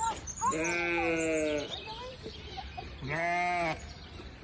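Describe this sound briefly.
Sheep bleating.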